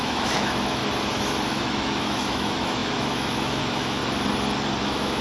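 A steady mechanical hum with a few faint steady tones underneath, unchanging throughout.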